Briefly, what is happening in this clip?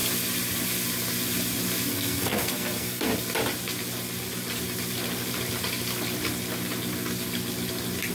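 Fish frying in hot oil in a wok.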